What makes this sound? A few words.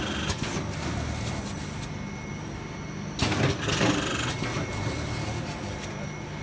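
packing machine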